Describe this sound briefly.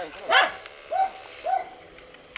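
A dog barking in short yelping calls, five of them.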